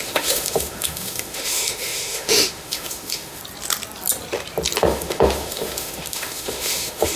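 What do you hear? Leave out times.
Eating rice and curry by hand from metal plates: soft wet squishes as fingers mix and scoop the food, scattered light clicks and taps against the plates, and chewing.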